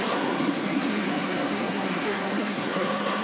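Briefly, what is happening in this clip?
Small electric injection pump running steadily with a constant hum, pumping grey slurry through its hose.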